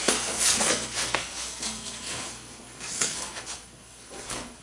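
Rustling and bumping noises of a person getting up out of a fabric folding camp chair, loudest in the first second and a half, with a few softer bumps later.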